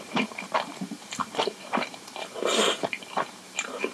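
Close-miked mouth sounds of someone eating instant ramen noodles: wet chewing with irregular sharp clicks. A short slurp of noodles comes a little before the end.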